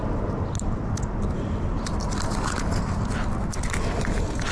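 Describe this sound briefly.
Plastic film crinkling and tearing as the backing is peeled off a self-adhesive roof ridge roll and the pleated roll is pressed down onto the tiles. The crackles are scattered.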